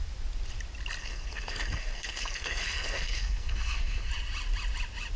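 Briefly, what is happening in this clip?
Water splashing and sloshing around a kayak over a steady low rumble.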